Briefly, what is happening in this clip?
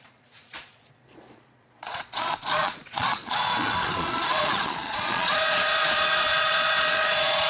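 Power drill driving a paddle mixer through concrete underlayment in a plastic mixing cup. Several short trigger pulls, the motor whine rising as it spins up.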